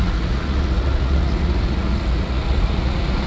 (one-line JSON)
{"title": "頭城鎮史館, Toucheng Township - Small towns", "date": "2014-07-07 10:26:00", "description": "Very hot weather, Traffic Sound", "latitude": "24.86", "longitude": "121.82", "altitude": "10", "timezone": "Asia/Taipei"}